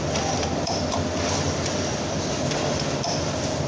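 Three short, sharp clicks, two close together about a second in and one just past three seconds, over a steady low hum.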